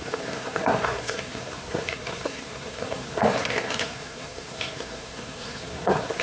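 Wooden ladle scooping thick daal from an earthenware pot and pouring it into a bowl: faint wet slops and a few soft knocks of wood against the pot, the clearest about three and a half and six seconds in.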